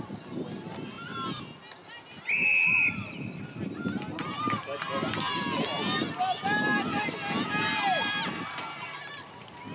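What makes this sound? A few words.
whistle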